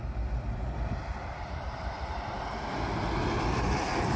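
A 1977 Lincoln Continental Town Car with its V8 engine drives past, growing steadily louder as it approaches and passes close by about four seconds in.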